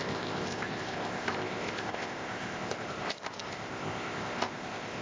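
Steady rush of running stream water, with a few light clicks as the mussel shell and pearls are handled.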